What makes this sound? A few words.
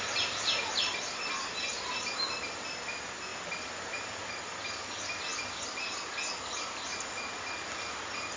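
insects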